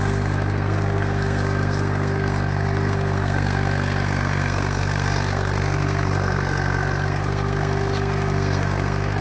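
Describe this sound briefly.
County Super 4 tractor's four-cylinder diesel engine running at a steady pitch under load while pulling a plough, heard from the driver's seat close to the upright exhaust stack.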